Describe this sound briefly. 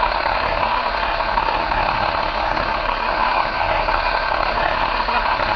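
2012 International MaxxForce DT inline-six turbo diesel idling steadily, heard up close with the hood open.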